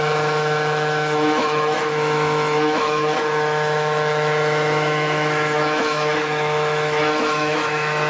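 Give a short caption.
CNC flatbed mat-cutting machine running as its cutting head cuts through a vinyl coil mat: a steady hum of several even tones, with a few faint clicks.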